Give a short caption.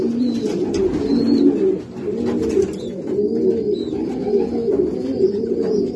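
Many racing pigeons cooing together in their loft, a continuous, layered low cooing from several birds at once.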